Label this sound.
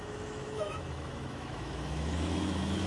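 truck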